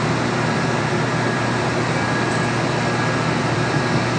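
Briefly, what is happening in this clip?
Steady background noise: an even hiss with a faint, high, steady tone running through it and no separate events.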